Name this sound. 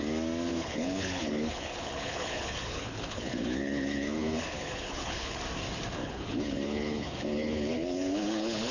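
motorcycle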